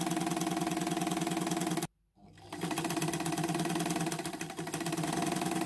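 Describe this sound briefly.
Jones D-66DL semi-industrial, straight-stitch-only sewing machine running and stitching fabric in stop-start runs.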